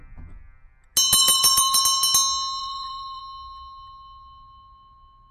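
A bell struck in a quick trill of about eight strikes in just over a second, then ringing out and slowly fading away.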